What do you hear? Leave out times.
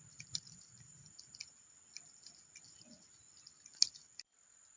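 Wood campfire crackling.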